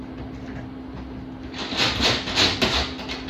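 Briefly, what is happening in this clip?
Small clicks and creaks from a glue-pull dent-lifter bridge being screwed up against its pull tab on an aluminium bonnet.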